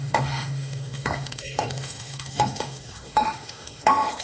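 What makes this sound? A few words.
frying pan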